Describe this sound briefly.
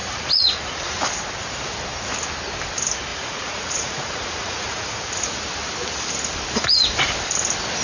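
Wild birds calling in hillside scrub.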